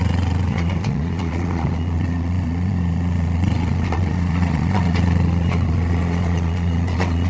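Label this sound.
skid steer loader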